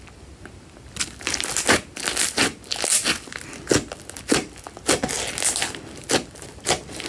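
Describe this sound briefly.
Crunchy slime full of small foam beads being squeezed and pressed by hand, crackling with quick runs of sharp clicks in bursts, with two short pauses between handfuls.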